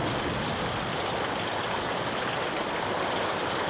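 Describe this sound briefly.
Steady rushing of fast-flowing water, as in a river or torrent, with no break or change in level.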